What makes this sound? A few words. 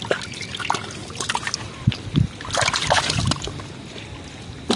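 water splashing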